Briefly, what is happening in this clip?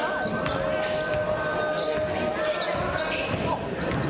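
A basketball being dribbled on a hardwood gym floor, with repeated short bounces, and players' sneakers squeaking on the court. Spectators talk throughout.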